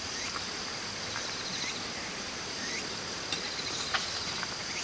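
Steady chorus of singing insects, with a high pulse repeating about once a second over a continuous high drone. Two light clicks about three and a half and four seconds in, from the metal spoon against the curry dish.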